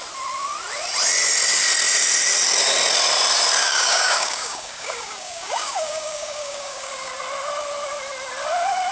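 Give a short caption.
Brushless electric motor of an electric-converted Protech Phaser RC buggy (1800kv motor on 4-cell LiPo) whining as the throttle is worked, its pitch rising and falling with speed, over the hiss of tyres churning through snow.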